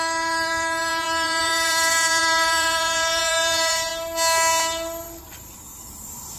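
Electric locomotive's horn sounding one long, steady blast of about five and a half seconds, the warning given on approach to a level crossing, then cutting off and leaving the fainter noise of the oncoming train.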